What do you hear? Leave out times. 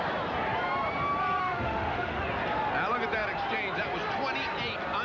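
Arena crowd at a boxing match: many voices shouting and calling over one another in a steady din.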